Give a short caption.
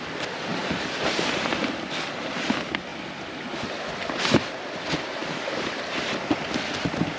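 Steady rushing noise with scattered rustles and knocks from handling the packraft and its pump sack.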